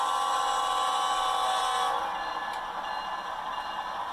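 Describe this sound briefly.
Sound-equipped model diesel locomotive sounding its horn through its onboard speaker.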